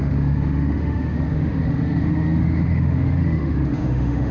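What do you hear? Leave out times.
MAN 18.220 single-deck bus heard from inside the passenger saloon.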